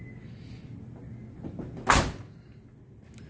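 A pickup truck's cab door being shut: one loud slam about two seconds in.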